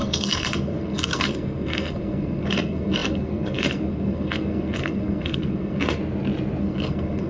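A person chewing crispy fried bacon close to the microphone: irregular crunching and crackling bites through the whole stretch, over a steady low hum.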